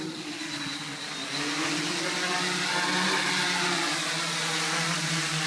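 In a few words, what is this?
quadcopter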